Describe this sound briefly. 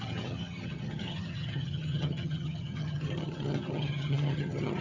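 Small fishing boat's engine running steadily while trolling.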